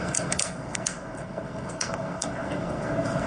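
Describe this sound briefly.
Small plastic phone parts clicking and tapping as they are handled and fitted together: the LG G5's charging-port module and bottom cap.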